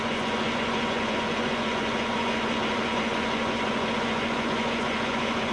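Semi truck's diesel engine idling, a steady even hum with a constant low tone, heard from inside the cab.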